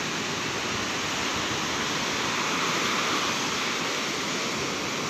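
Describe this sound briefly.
Heavy sea surf breaking and washing up the beach, a steady rushing noise of waves.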